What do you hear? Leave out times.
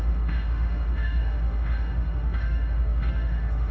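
Diesel locomotives of a slow-moving freight train rumbling low as they approach.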